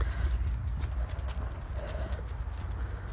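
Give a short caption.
Footsteps on a leaf-strewn tarmac path: a faint run of light, irregular taps over a low steady rumble.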